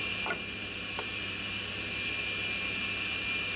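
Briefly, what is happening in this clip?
Table saw running steadily.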